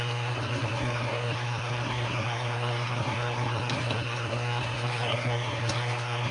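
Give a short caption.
Steady mechanical hum and hiss, like a fan running, with a strong low hum and a few faint clicks.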